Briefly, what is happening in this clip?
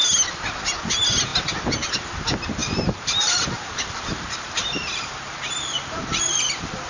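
A flock of gulls calling as they circle: many short, high cries that drop in pitch, coming one after another throughout, over a low rumbling noise.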